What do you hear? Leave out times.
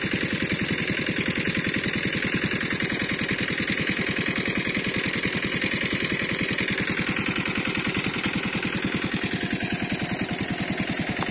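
An engine running steadily at an even speed, with a fast, regular beat.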